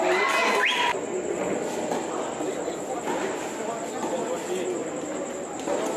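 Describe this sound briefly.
Voices and chatter of players and onlookers around a doubles tennis rally.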